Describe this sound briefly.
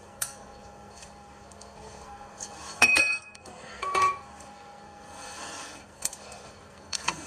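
Metal clinks and clatter as a replaceable suction filter-drier core and its spring are handled and set down into the steel drier shell.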